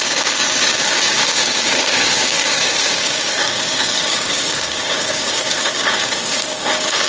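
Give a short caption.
Handheld 'Golden Spark' sparkler burning.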